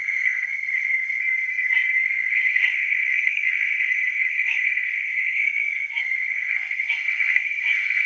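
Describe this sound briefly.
Night chorus of insects and frogs.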